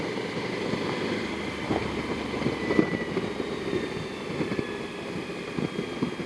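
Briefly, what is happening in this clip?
Wind buffeting and road rumble from a Suzuki V-Strom 1000 motorcycle ridden at moderate speed, picked up by a helmet-mounted action camera's microphone, with steady flutter from air coming off the windshield.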